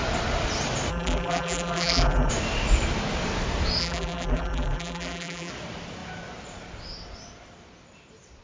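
Outdoor ambience: small birds chirping here and there over a steady hiss, with a low rumble in the first half, the whole fading out toward the end.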